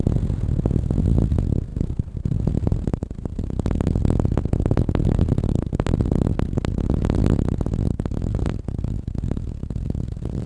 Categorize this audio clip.
Sound effects > Objects / House appliances